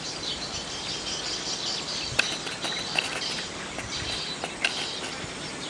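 Field ambience of insects and birds chirping over a steady background hiss, with a few short sharp clicks.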